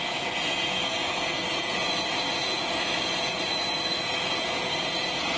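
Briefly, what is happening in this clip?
C-130J Hercules turbine engine running: a steady whine over a rushing hiss, holding one pitch.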